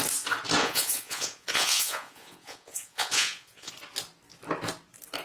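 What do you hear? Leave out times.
Hands squeezing and kneading a clear slime packed with beads.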